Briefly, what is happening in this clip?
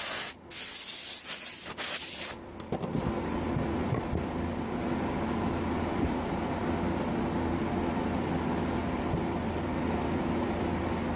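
An orbital sander running on an end-grain camphor-laurel board.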